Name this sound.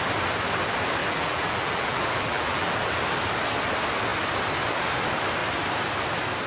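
stream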